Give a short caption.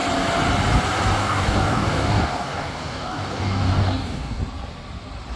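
Heavy diesel machinery, the engine of a JCB 3DX backhoe loader.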